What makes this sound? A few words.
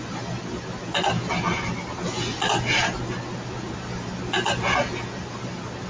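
computer mouse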